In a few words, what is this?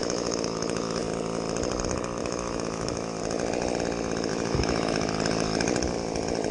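chainsaw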